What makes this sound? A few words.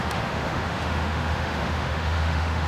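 ambient noise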